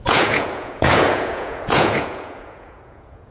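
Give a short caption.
Sig Sauer P320 M17 9 mm pistol fired one-handed with the weak hand, a slow string of sharp shots, each report trailing off in a long echo.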